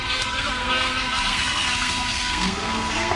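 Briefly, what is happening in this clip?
Radio-controlled model boat's motor running as it crosses the pool, a steady whine whose pitch wavers, over a low rumble.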